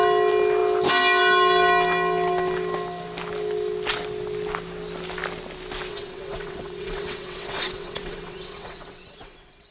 regular repetition of the hour bell
soundmap international: social ambiences/ listen to the people in & outdoor topographic field recordings
castello